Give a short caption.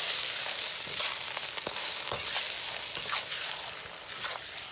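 Rice and raw egg sizzling in a hot wok while a metal spatula scrapes and knocks against the pan, turning the rice over again and again.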